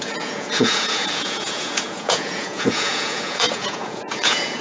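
Light plastic clicks and taps, about half a dozen scattered through, as the upturned Dell laptop's case and empty battery bay are handled and brushed out.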